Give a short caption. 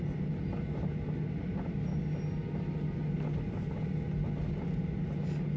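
Boeing 737-800's CFM56-7B engines at taxi idle, heard inside the cabin over the wing: a steady low hum and drone.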